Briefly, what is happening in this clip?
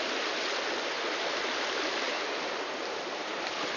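A small creek running steadily, an even, continuous rush of water.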